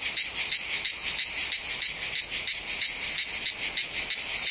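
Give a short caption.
Cicada orni cicadas singing.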